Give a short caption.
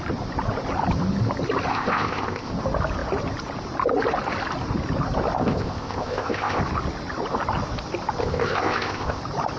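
Kayak paddle strokes.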